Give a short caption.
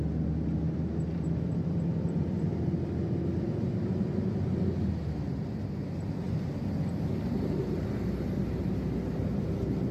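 Steady running noise of a moving vehicle, a low hum with a noisy rumble.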